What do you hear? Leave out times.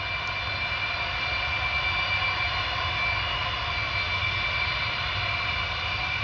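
Antonov An-124-100M's four D-18T turbofans running at low power as the freighter taxis: a steady high whine of several tones over a low rumble. It grows gradually louder as the aircraft comes closer.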